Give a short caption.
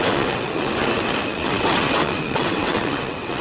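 New York City subway train pulling into a station and braking.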